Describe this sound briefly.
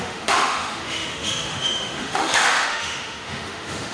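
Squash rally.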